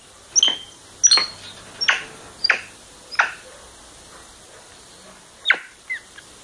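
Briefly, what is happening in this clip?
Capuchin monkey giving short, high squeaks that each drop quickly in pitch, about eleven in all.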